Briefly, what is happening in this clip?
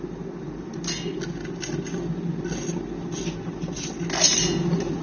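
Whole spices, black peppercorns and cardamom pods, dropped by hand into a stainless steel mixer-grinder jar: a scatter of light clicks and rattles.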